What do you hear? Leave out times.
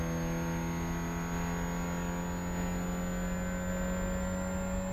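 Spec Miata race car's four-cylinder engine running hard at high revs, its pitch climbing slowly.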